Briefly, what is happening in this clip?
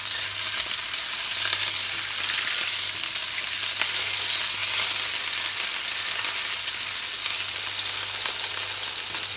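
Pork joint sizzling as it sears in hot oil in a frying pan: a steady high hiss, with a faint steady low hum underneath.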